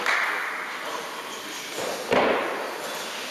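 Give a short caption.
Three thuds of a gymnast's feet and body hitting a sprung gymnastics floor during tumbling, each with an echoing tail.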